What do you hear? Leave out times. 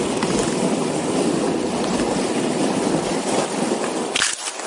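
Fat bike rolling over a packed snow trail.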